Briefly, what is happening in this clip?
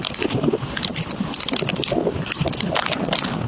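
Cyclone-force wind gusting and buffeting the microphone, a rough, uneven rush full of sharp crackles.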